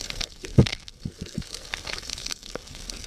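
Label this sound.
water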